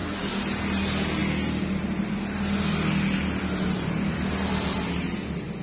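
National F560A1 industrial ceiling fan starting up: a steady motor hum under the rush of air from the blades. It grows louder about a second in as the fan picks up speed.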